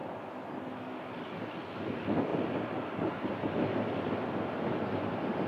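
Four-engine widebody jet airliner climbing out just after takeoff, its engines at takeoff power: a steady jet noise that grows louder and rougher a little over one and a half seconds in.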